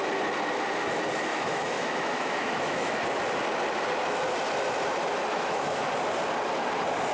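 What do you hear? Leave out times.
Odakyu 3000-series electric commuter train pulling out and accelerating past the platform. The whine of its traction motors climbs in pitch in several rising tones under the steady rolling noise of its wheels on the rails.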